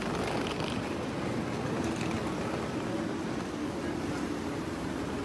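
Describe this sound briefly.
Rolling suitcase wheels rumbling steadily over pavement, mixed with wind buffeting the microphone.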